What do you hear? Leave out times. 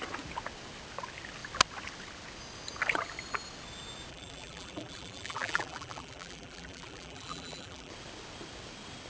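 Canoe paddle strokes on calm lake water.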